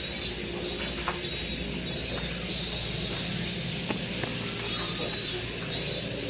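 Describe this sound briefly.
Insects chirping in repeated short pulses, in groups, over a steady high outdoor hiss.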